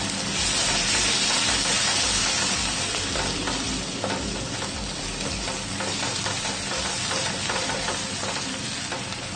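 Onion-tomato masala with ground spices sizzling in oil in a nonstick frying pan, stirred and scraped with a wooden spatula as the spices fry into the base. The sizzle is loudest in the first couple of seconds and eases off a little.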